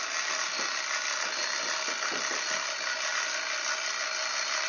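Clockwork spring motor of a vintage tin Ferris wheel toy running, a steady whirr of its gears and governor as the wheel turns. The mechanism runs unoiled, only washed.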